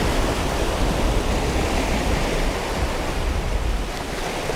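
Surf washing and breaking against the jetty's rock blocks, a steady rushing, with wind rumbling on the microphone underneath.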